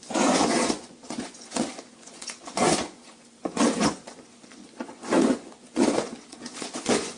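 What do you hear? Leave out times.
A cardboard parcel being opened by hand: packing tape is pulled and torn off the box and the cardboard is handled.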